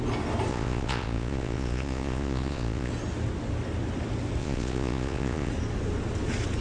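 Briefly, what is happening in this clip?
Passenger ferry's engines running steadily at the berth, a continuous low rumble, with a few short metallic knocks.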